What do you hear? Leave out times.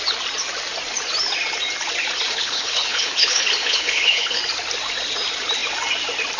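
Steady trickle of running water, with short high chirps now and then.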